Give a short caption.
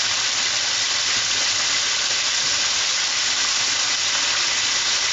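Southern fried chicken pieces deep-frying in a pan of hot oil: a steady, even sizzle.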